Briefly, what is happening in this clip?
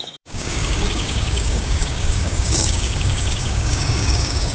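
Outdoor field ambience: a steady low rumble of wind on the microphone.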